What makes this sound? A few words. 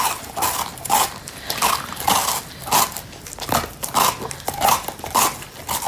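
dog chewing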